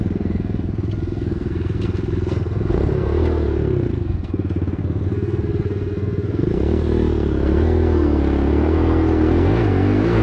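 Four-stroke single-cylinder dirt bike engine close by, running at a steady idle, then revved briefly about three seconds in. From about halfway on, the throttle is blipped repeatedly, the engine rising and falling in pitch.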